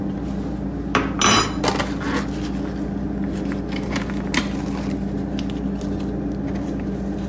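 Bowls and cutlery clinking and clacking on a stone kitchen counter as ramen is plated: a few sharp knocks about a second to two and a half seconds in, the loudest near a second and a half, and one more later. A steady low hum runs underneath.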